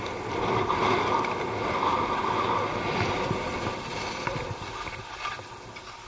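Skis sliding and scraping over tracked snow, a steady hiss that swells about half a second in and eases near the end, with a couple of sharp clicks.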